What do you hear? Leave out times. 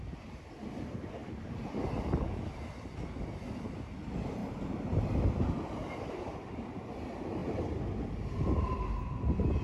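Container freight train passing close by: the loaded wagons rumble and clatter over the rail joints.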